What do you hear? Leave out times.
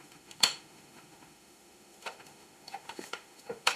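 Scattered small clicks and taps of hard plastic as fingers handle the mounted gun and ammo belt on a 1:18 scale toy Humvee's turret.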